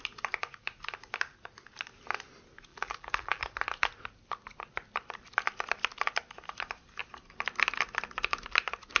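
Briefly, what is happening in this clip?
Fingers rapidly tapping and clicking on the keycaps of a small mechanical keyboard held close to the microphone, a dense patter of clicks.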